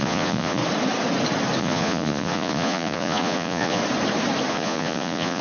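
Rushing floodwater: a steady, even noise of fast-flowing water, with faint distant voices.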